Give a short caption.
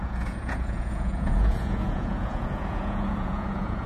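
Scania semi-truck pulling a curtainsider trailer drives slowly past, its engine running with a low steady hum under road noise.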